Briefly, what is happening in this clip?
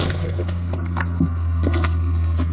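Plastic roll-on deodorant bottles being handled and set down.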